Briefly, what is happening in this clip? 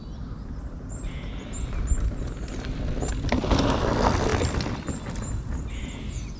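Wind rumbling on the microphone with small birds chirping and tweeting in the trees, swelling louder a few times.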